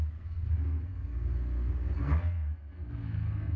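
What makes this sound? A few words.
race car engine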